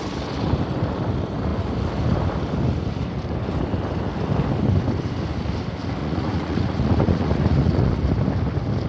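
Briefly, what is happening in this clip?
A motor vehicle driving along with its engine running steadily, under wind rumbling on the microphone.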